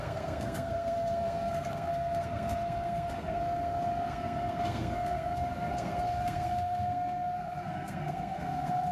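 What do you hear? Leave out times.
Passenger train running, heard from inside the carriage: a steady low rumble from the wheels and running gear.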